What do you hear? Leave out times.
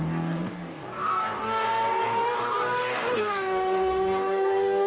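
Race car engine at full throttle on a hillclimb, revs climbing in steps through upshifts.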